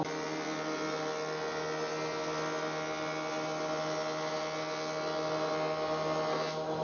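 Woodworking thickness planer running with its steady motor whine. A board feeds through it from about a third of a second in until near the end, adding the dense hiss of the cutter block shaving the wood. The cutting stops shortly before the end, leaving the machine running.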